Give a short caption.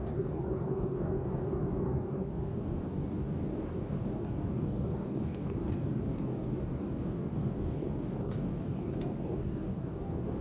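Cabin noise of an Airbus A350-900 in flight: a steady low rush of airflow and its Rolls-Royce Trent XWB engines.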